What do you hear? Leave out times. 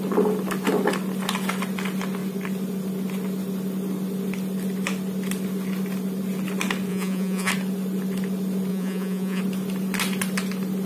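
Hard plastic parts of a take-apart toy construction truck clicking and knocking as they are handled and pulled apart, in scattered bursts of light clicks, over a steady low hum.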